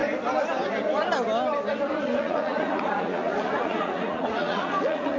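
A crowd of many voices talking and calling out over one another in a heated commotion, with no single voice clear.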